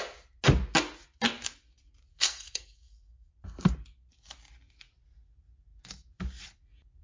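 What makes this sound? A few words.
drill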